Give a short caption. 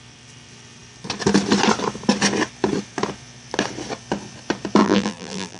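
Small plastic toy figurines being hopped and tapped along a cardboard box and floor.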